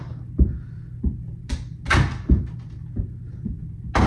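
Small red balls striking a plastic toddler basketball hoop and bouncing on the floor: a string of separate thuds and sharper knocks, about eight in all, the loudest right at the start.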